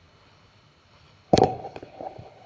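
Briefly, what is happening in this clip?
Knocks and handling noises around a kitchen counter and stove.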